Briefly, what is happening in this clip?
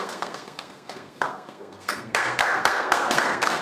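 A room full of people applauding.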